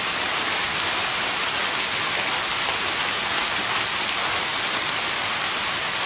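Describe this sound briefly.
Steady rain falling, an even high hiss with a few louder single drops ticking now and then.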